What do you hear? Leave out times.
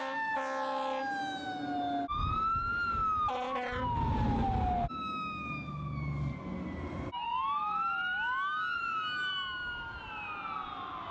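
Emergency vehicle sirens.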